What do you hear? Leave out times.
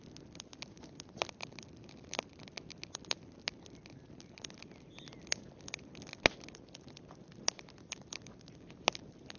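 Log fire crackling in a fireplace.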